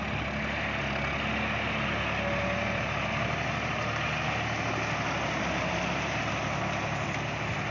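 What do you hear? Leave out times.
John Deere 5310 tractor's three-cylinder diesel engine running steadily under load while its Shaktiman rotavator churns through flooded paddy mud and water.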